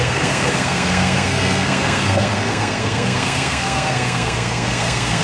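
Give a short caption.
Steady low hum and hiss of background noise.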